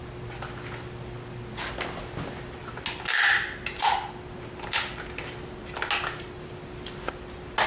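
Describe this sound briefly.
Sharp, irregular clicks and clacks of an E&C MK18 airsoft electric rifle being handled, coming in clusters with pauses, over a faint steady hum.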